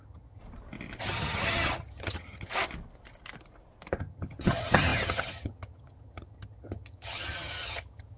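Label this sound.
power drill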